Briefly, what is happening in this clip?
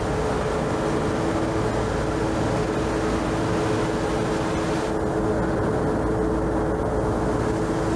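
Victorian Railways K class steam locomotive K190 standing at a platform, steam hissing over a steady mechanical hum.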